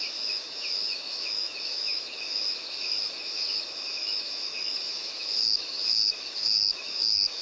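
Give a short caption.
Night chorus of crickets and other insects with a steady high trill.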